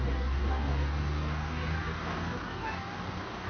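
A stopped car's engine idling, a steady low hum, with quiet voices over it.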